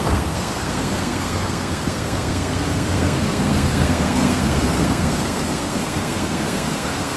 Soundscapes > Nature
Rain storm in West African city
Sounds recorded in my West African flat while a heavy rain storm occurred outside. We can hear the difference between the rain and the heavy shower. You can also hear passing traffic and ambient noise of my flat.
Domestic-sounds, heavy-rain, heavy-rain-shower, passing-Traffic, rain, rain-shower, rainstorm, storm